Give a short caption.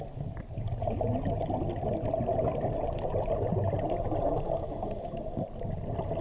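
Muffled underwater water noise picked up by a GoPro Hero3 in its waterproof housing.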